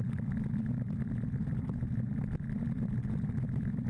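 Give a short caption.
Steady low rumble of a vehicle on the move, engine and road noise running evenly without change.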